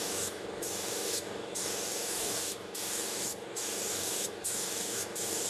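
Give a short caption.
Compressed-air paint spray gun hissing as it sprays paint onto the steel trailer. The trigger is let off many times, cutting the hiss for a moment each time. A steady hum runs underneath.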